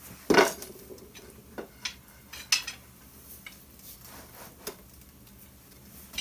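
Steel tire iron clinking and knocking against metal as it is handled: one sharp clank with a short ring about half a second in, then a few lighter clicks.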